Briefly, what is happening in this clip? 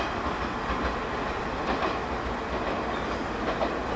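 A JR 115-series electric train running away down the line over a steady rumble.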